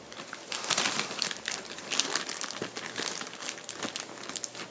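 Clear plastic zip-top bag crinkling as a small hand rummages in it for puzzle pieces. The rustling starts a little under a second in and comes and goes unevenly.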